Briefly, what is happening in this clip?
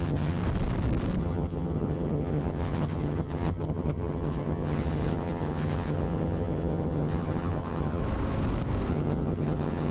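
Heavy wind noise on the microphone from riding at speed, with a Kawasaki Ninja ZX-10R's inline-four engine running underneath.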